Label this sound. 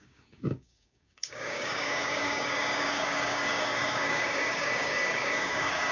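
heat gun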